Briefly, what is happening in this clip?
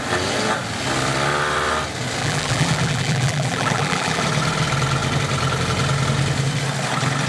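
15 hp Johnson two-stroke outboard running in a water test tank, its propeller churning the water.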